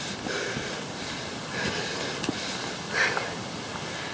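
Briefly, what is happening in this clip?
A person breathing hard while climbing steps, in a few breathy swells, with jacket fabric rubbing on the microphone and a couple of short knocks.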